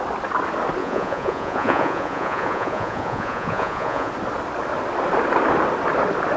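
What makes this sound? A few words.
sea waves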